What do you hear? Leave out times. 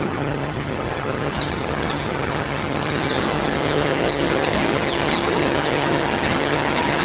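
Steady low outdoor rumble.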